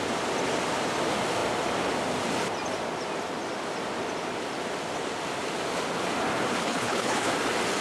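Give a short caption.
Ocean surf breaking on a beach.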